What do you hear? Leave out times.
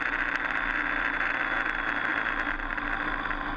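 Motorcycle engine running at steady road speed, heard with heavy wind rush on the bike-mounted microphone.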